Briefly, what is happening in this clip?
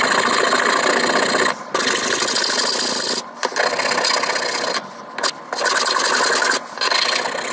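A flat hand file rasping back and forth over a wooden lure clamped in a bench vise, in repeated strokes with short pauses, smoothing down a built-up super glue and baking soda patch.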